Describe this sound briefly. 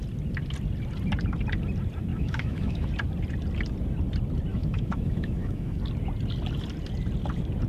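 Choppy water lapping and splashing against a wooden canoe's hull as it moves across the estuary, over a steady rumble of wind on the microphone.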